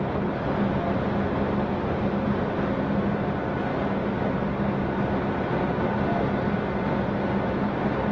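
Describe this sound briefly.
Steady drone of heavy machinery: an even rushing noise under a low hum, with faint, steady higher whines over it.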